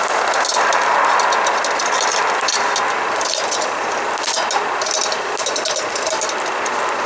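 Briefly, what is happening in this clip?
Camp dishes being washed by hand in a bowl of hot water.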